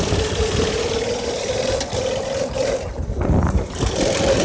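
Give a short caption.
Go-kart engine running while the kart is driven, heard from on board.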